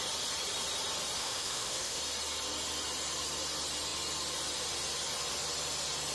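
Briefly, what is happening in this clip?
Single-phase electric concrete cutter with a 12-inch diamond segment blade cutting through a 4-inch reinforced concrete slab.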